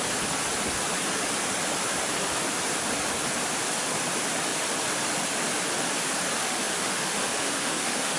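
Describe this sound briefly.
Rain-swollen rambla torrent rushing and splashing over rocks, a steady loud roar of white water.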